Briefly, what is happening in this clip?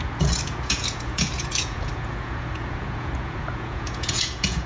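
Scattered light clicks and clinks of metal on a metal muffin tin, in a few short clusters, over a low steady hum.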